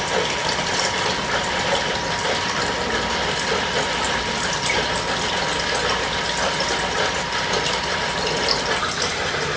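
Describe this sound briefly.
Steady water ambience, an even watery wash with fine crackling all through, like underwater or aquarium sound.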